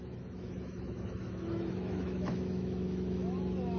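Wake boat's inboard engine running steadily under way, with water rushing along the hull and wake. A single sharp knock about halfway through.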